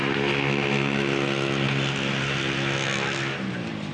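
An engine running at a steady pitch that drops near the end, with a few light clicks over it.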